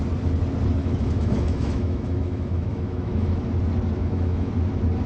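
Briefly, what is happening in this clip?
Steady engine and road drone inside the cabin of a moving vehicle on a highway, with a few short knocks and rattles.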